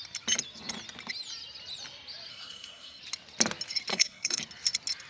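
Steel pipe wrench clinking and knocking against a rusted metal pipe nipple as it is worked loose from a plastic water tank's outlet: scattered metal clicks, with sharper knocks about half a second in and a quick cluster from three and a half to four and a half seconds in.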